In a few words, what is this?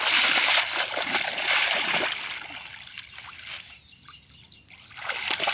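water splashing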